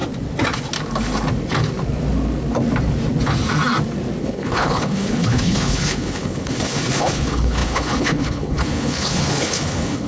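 Hard plastic under-bunk storage drawer being tugged and worked by hand, with a string of irregular knocks and clicks over scraping and rubbing; the drawer is stiff to pull out, being brand new.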